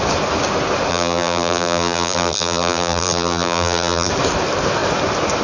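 Close-up eating sounds of soaked rice being eaten by hand: a handful of short, sharp, wet clicks from chewing and from fingers working the rice, the loudest about two seconds in, over a steady hiss.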